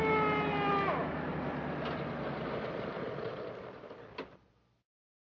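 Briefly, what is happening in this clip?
A siren winding down.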